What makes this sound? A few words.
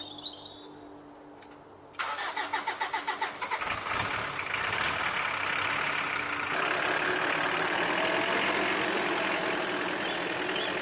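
truck engine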